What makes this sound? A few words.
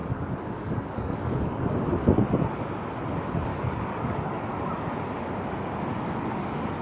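ocean surf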